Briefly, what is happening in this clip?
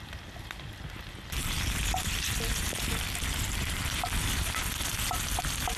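Chunks of bear fat sizzling and popping in a cast iron skillet over a campfire as they render into cooking fat, stirred with a wooden stick.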